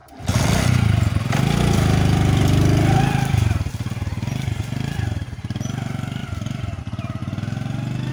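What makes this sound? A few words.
motorcycle engine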